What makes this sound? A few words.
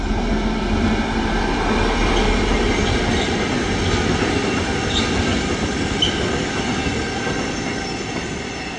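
freight train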